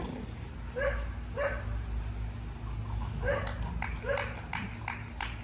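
A dog barking: four short barks in two pairs, followed by a run of sharp clicks near the end.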